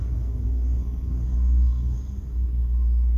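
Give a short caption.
A steady low rumble.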